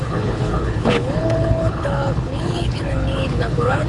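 Steady low rumble of engine and tyres on a wet road, heard inside a moving car, with a voice holding long, gliding notes over it.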